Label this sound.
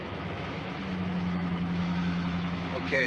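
dog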